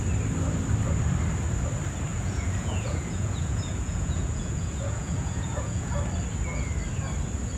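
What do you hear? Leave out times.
Evening outdoor ambience: a steady high-pitched insect trill, with scattered short bird chirps and a low background rumble.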